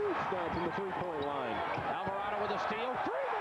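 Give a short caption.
Live basketball court sound: a ball being dribbled on a hardwood floor, with many short sneaker squeaks from players cutting and running.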